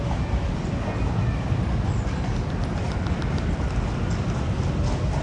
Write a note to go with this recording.
bird life in an old pine tree, Schonbrunn park